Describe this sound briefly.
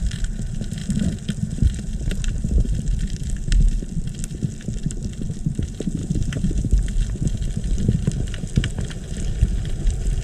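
Underwater sound picked up by a camera in its housing while swimming over a reef: a steady, muffled low rush of water with constant faint crackling clicks.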